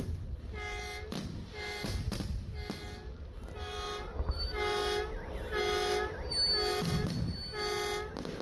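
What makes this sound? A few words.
horn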